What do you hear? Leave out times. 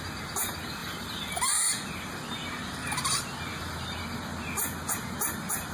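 A squirrel making short, chicken-like barking calls, each dropping quickly in pitch.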